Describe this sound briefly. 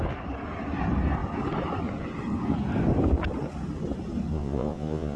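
Boeing B-17G Flying Fortress's radial engines running at low power as the bomber taxis, a steady propeller drone.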